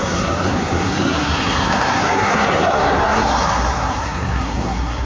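Bicycle riding over concrete sidewalk slabs, with a low steady rumble of tyres and wind on the microphone. A passing vehicle's rushing noise swells to a peak about halfway through and fades.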